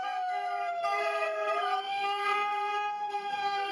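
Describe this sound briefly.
Several car horns held down together, honking steadily.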